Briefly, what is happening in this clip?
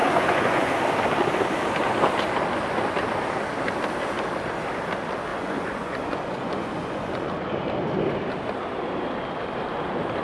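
Kingscale Gauge 3 live-steam model of the LMS Duchess locomotive running with its coaches on garden-railway track, a steady rushing noise of exhaust and wheels on rail.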